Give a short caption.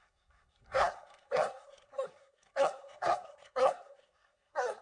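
A dog barking in bouts of several quick barks, with single barks in between.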